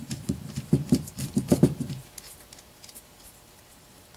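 Light clicks, knocks and scrapes of small steel parts handled by hand as square-head clamping bolts are threaded into the clamping plate of a micrometer carriage stop, lasting about two seconds.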